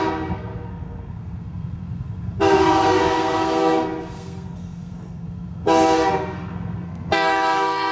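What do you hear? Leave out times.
Diesel locomotive horn sounding the grade-crossing signal: two long blasts, a short one, and a final long blast, over the low rumble of the engine. After the horn stops, the locomotive's running grows steadily louder as it comes up to the crossing.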